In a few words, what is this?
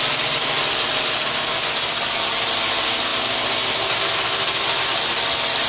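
drone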